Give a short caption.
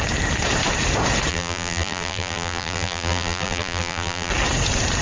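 Stew simmering in a pot over a campfire.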